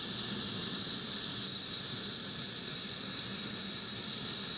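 Turbine engines of a Mi-2 crop-spraying helicopter running, a steady high whine over a constant engine rush.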